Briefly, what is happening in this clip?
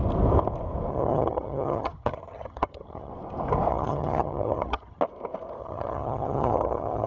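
Skateboard wheels rolling on a smooth concrete bowl, a steady rolling noise that swells and fades in waves as the rider carves up and down the walls. Many sharp clacks of the board and trucks cut through it.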